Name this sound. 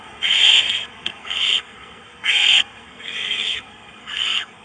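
barn owl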